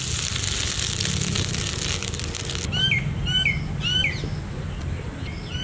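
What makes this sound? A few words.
deep frying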